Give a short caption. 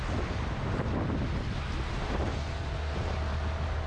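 Strong wind blowing across the microphone: a heavy steady low rumble under a rushing hiss, from a squall that has just blown up.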